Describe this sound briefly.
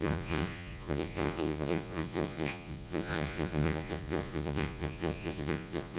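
A hand tapping and drumming on a plastic high-chair tray.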